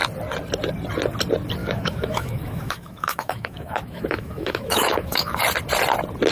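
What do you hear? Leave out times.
Broken baked-clay pot pieces being bitten and chewed: a long run of sharp, brittle crunches.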